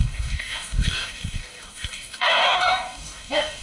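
Domestic turkey tom gobbling: one loud rattling gobble about two and a half seconds in, then a shorter call a moment later. Low bumps on the microphone in the first second and a half.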